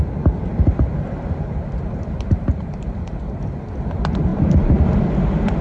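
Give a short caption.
Log fire crackling.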